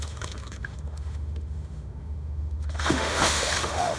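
Water splashing as a large northern pike is released by hand over the side of a boat and kicks away, one loud splash about three seconds in. A low steady hum runs underneath.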